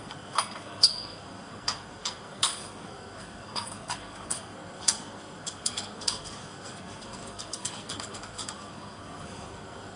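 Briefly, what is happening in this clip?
Irregular clicks, taps and rattles of cable plugs being handled and fitted into sockets on the sheet-metal cabinet of a laser marking machine.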